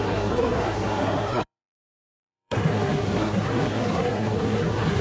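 Steady engine drone and road noise inside a big truck's cab while driving, with a steady whine over it at first. The sound cuts out to silence for about a second, then returns as a lower, even drone.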